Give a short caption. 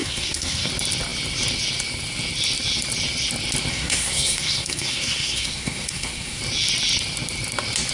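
Insects chirping: a steady high trill runs underneath.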